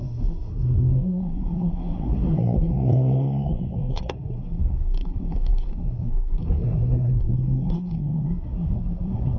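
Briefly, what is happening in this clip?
Turbocharged Ford Fiesta ST engine heard from inside the cabin while driving, its note rising and falling as it pulls through the revs and eases off. Several short hisses come between the pulls.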